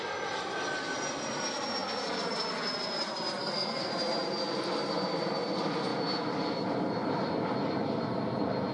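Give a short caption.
Twin-engine Learjet business jet climbing out just after take-off and passing close overhead: jet engine noise growing steadily louder, with a high thin whine that slowly falls in pitch as it goes by.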